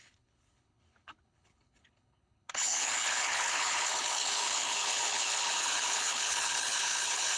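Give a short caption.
A few light clicks.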